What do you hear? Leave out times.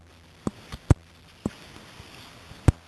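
A lump of sodium metal reacting violently on open water, giving off a string of sharp pops at irregular intervals as it bursts and spits hydrogen.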